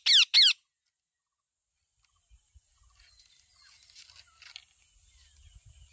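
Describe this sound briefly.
Rose-ringed parakeets calling.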